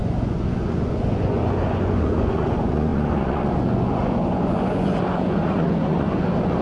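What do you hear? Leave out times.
AH-64 Apache attack helicopter flying past, its rotors and twin turbine engines loud and steady throughout, with engine tones that shift in pitch as it moves.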